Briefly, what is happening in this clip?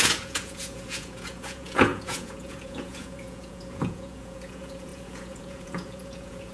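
A deck of tarot cards shuffled by hand.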